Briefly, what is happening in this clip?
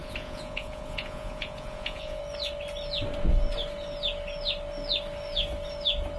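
Baby hedgehogs squeaking.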